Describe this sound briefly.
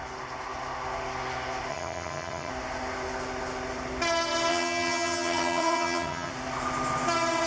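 WDG-4 (EMD GT46MAC) diesel locomotive running at speed with a steady engine drone.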